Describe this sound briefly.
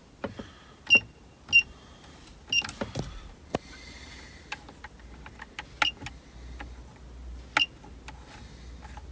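Buttons being pressed on a car's home-made climate control and boost controller panel.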